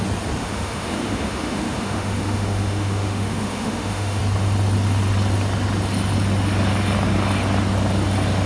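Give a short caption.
AgustaWestland AW139 twin-turbine helicopter taking off.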